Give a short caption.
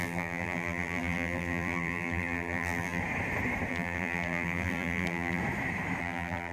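Electric multiple unit (EMU) local train passing at close range: the steady rumble and rail noise of its coaches running by.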